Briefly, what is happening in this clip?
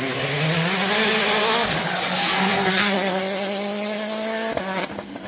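Citroën C3 WRC rally car's turbocharged 1.6-litre four-cylinder at full throttle on a tarmac test stage. The engine note rises and drops again and again with quick gear changes as the car approaches and passes.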